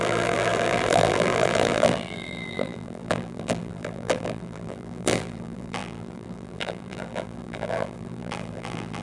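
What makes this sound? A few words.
toy motor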